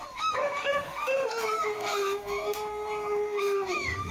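Kanni puppies whining and yelping in many short, overlapping rising-and-falling cries, with one long, steady, lower howl-like cry held for a couple of seconds that stops about four seconds in.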